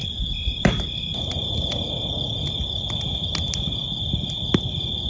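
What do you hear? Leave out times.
Crickets chirping.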